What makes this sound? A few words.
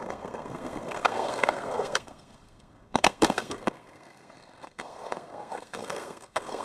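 skateboard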